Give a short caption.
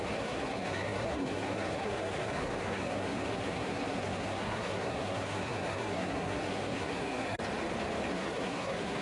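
Tekno Stamap Croymat 12000 croissant-rolling machine running steadily, its conveyor belt and rollers making a continuous mechanical noise with a low hum underneath.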